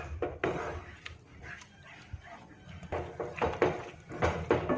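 Wooden spatula stirring a thick curd-and-pea masala in a non-stick kadai: quick, irregular scraping strokes against the pan, with a short lull about halfway. It is stirred fast so the yogurt does not split.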